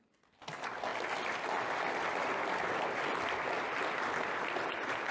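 Audience applauding: near silence, then steady clapping from a hall full of people that begins about three-quarters of half a second in and keeps going.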